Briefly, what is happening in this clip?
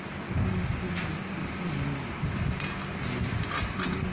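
Scattered metal clinks and taps as a steel sleeve and bearing are worked by hand into the bore of a Komatsu SAA6D140E-5 water pump housing.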